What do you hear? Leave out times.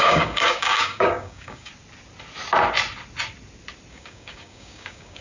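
Tool handling on a concrete floor.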